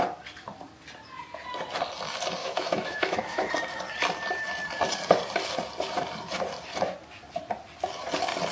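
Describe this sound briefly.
Cooking utensils clinking, knocking and scraping against pots and pans in irregular strokes.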